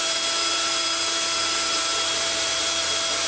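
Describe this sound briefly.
Cordless drill drilling a hole to be tapped in the back of a milling machine table.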